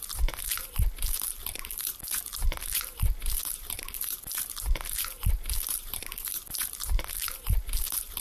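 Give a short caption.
Golden retriever chewing and crunching a mouthful of leafy greens.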